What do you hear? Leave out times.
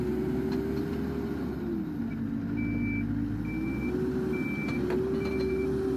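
Hidromek 102B Supra backhoe loader's diesel engine revving up and dropping back again and again under the load of pushing through mud. Its reversing alarm beeps in three spells.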